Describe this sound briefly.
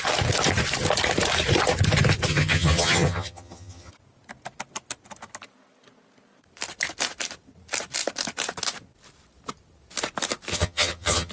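Slime being handled: a steady run of sharp, wet, sticky clicks and pops as the slime is pressed and pulled.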